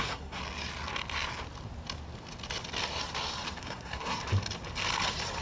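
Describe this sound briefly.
Blue masking tape being peeled off and newspaper masking pulled away and crumpled from freshly painted panels.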